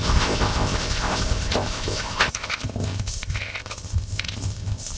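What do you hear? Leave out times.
A boat under way.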